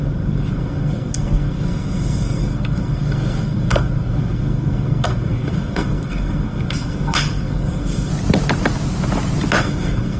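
Scattered sharp clicks and light knocks, about six in the second half, from a plastic glasses case being opened and a pair of glasses being handled at a desk, over a steady low room hum.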